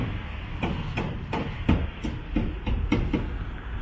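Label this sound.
footsteps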